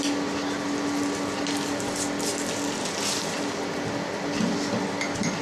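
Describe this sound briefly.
Coarse salt sprinkled by hand over a raw pork joint on a cutting board: irregular light patters of falling grains and fingers scraping salt from a glass jar, heard over a faint steady hum.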